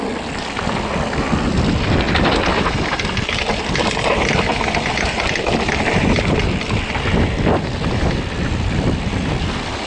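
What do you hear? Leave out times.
Mountain bike descending a dirt trail at speed: wind buffeting the microphone over the rumble of knobby tyres on dirt, with frequent sharp clicks and rattles from the bike over bumps.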